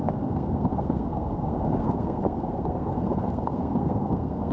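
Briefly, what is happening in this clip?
Steady, muffled wash of water along a kayak's hull as it is paddled across calm water.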